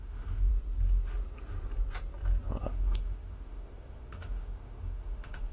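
Computer mouse clicks, a handful of short sharp clicks scattered over several seconds, some in quick pairs, as a line is placed and snapped in CAD software. A faint low hum runs underneath.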